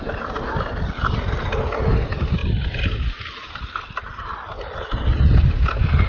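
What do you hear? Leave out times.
Giant Reign E+ electric mountain bike riding fast down a dirt trail: tyres rumbling and rattling over the ground, with wind buffeting the camera microphone.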